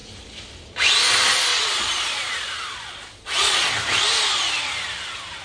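Ozito pole hedge trimmer's motor run in two bursts, each starting suddenly and then falling away in pitch and level over a couple of seconds.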